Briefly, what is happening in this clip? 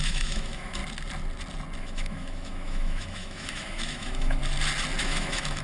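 Wind rush and driving noise of an SUV ploughing through deep snow, heard on a camera mounted outside the body, with snow swishing along the side.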